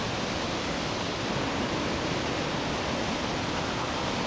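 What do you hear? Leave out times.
Waterfall cascading down a narrow rocky gorge: a steady, loud rush of white water that holds even throughout.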